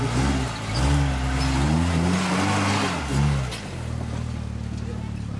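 Off-road trial buggy's engine revving hard under load on a steep dirt climb, its pitch rising and falling several times, then running steadier at lower revs for the last couple of seconds.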